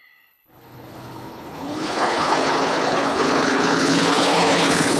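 A car engine running at high revs with a rush of noise, fading in from silence about a second in and building to loud, like a race car drawing near.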